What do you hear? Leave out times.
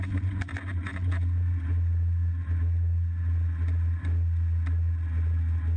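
Golf cart riding along a paved road, picked up by a camera mounted on the cart: a loud, steady low rumble of running and road noise.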